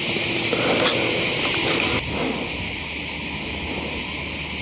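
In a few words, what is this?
insects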